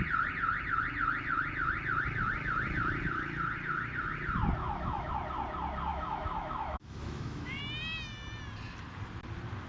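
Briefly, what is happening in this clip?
A car alarm going off.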